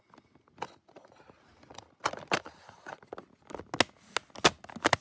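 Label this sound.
handling noise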